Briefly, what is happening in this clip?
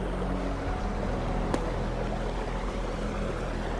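Shallow creek water flowing and trickling steadily over rocks.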